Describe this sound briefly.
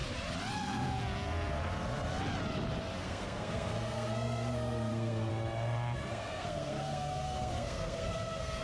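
FPV quadcopter's motors and propellers whining, the pitch wavering up and down with throttle, heard from the drone's onboard camera.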